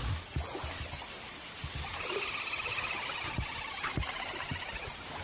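A steady high insect chorus, with faint bird twittering through the middle and scattered low knocks. Two of the knocks, a little past halfway, are sharper than the rest.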